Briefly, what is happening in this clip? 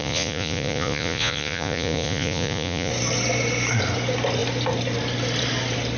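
Water running into a plastic container as it is filled, over a steady low hum.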